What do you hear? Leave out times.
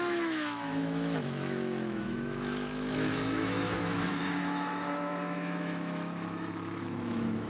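Mercedes-AMG GT3 race car's V8 engine running at speed on track, its note sliding down and climbing in pitch several times.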